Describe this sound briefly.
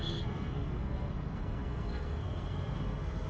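Steady, loud rumble of road and traffic noise from a car driving through city streets.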